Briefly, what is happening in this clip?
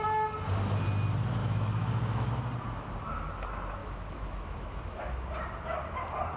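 Street traffic: a vehicle's engine rumble builds and passes.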